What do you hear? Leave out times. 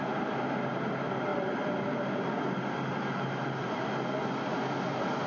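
LA Metro light-rail train running, a loud steady rumble with a low hum underneath.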